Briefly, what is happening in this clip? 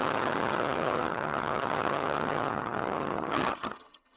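Model airplane's motor and rushing air, a loud harsh noise through the nose-mounted key-chain camera's microphone.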